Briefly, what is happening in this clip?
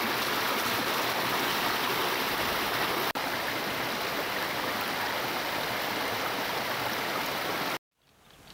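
Shallow mountain stream running over rocks.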